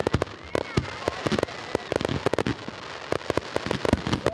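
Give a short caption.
Aerial fireworks finale-style barrage.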